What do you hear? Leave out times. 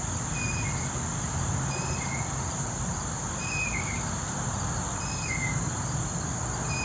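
Steady high-pitched drone of insects.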